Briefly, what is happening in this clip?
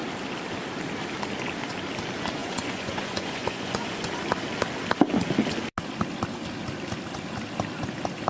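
Pestle pounding garlic in a coconut-shell bowl.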